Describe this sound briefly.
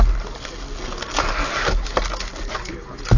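Cardboard Bowman's Best trading-card box being pulled out and handled: rustling and scraping of cardboard, with three sharp knocks.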